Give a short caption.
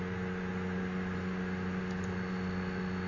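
Steady low electrical hum with a few faint steady tones over it: room tone.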